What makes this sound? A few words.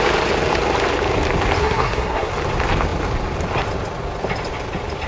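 vehicle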